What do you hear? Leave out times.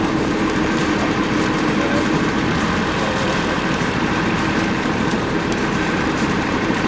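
A large vehicle's engine idling steadily.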